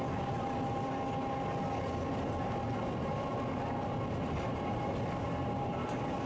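Running noise inside a vintage Peter Witt-style tram cruising at steady speed: a steady low rumble of wheels on rail with an even high whine that holds one pitch.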